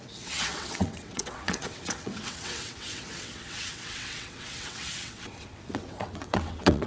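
A paper towel wiped across a laminate desktop, a swishing rub for several seconds, with a few light clicks and knocks mixed in and a couple of knocks near the end.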